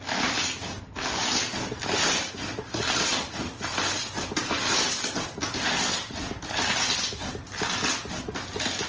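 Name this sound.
slime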